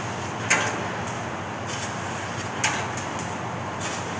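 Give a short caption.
Laser cutting machine cutting a steel sheet.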